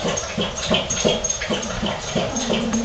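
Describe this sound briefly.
A litter of three-week-old golden retriever puppies moving about on bedding: many small scrabbling and scratching sounds throughout, with occasional brief whimpers and squeaks.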